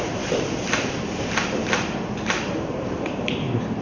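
A handful of short, sharp clicks at irregular moments over a steady room hiss.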